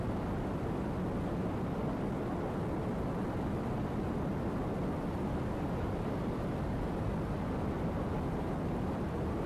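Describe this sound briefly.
Heavy rain falling steadily: an even, unbroken rush, deeper than it is hissy, with no single drops or rumbles standing out.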